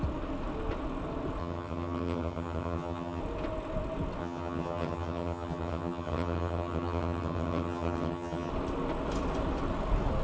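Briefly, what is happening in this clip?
Strong wind rumbling on the microphone while riding a bicycle, a steady low noise with a faint hum underneath.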